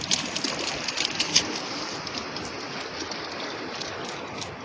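Sea water washing against rocky shore, a steady hiss, with a few sharp clicks and scrapes of footsteps on the rock in the first couple of seconds.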